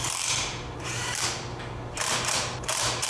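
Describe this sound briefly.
Steel chains and hoist hardware clanking in a string of loud metallic knocks.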